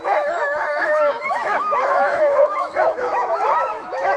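A pack of sled dogs howling, yipping and whining all at once, with many wavering calls overlapping.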